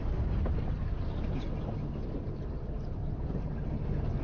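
Steady low rumble of wind and water around a fishing boat on choppy water, with a few faint light clicks.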